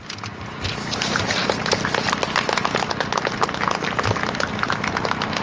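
Audience applauding, made up of many separate, scattered claps, building about a second in.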